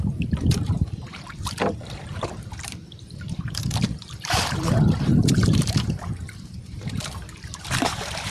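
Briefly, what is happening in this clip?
Sea water sloshing and trickling at the side of a small outrigger boat, with scattered small knocks and clicks from handling the fishing line.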